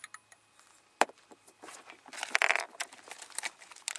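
Handling noise while loading a black-powder Howdah pistol: scattered light clicks, a single sharp knock about a second in, and a short dense rustle a little after two seconds as gear is picked up from a table.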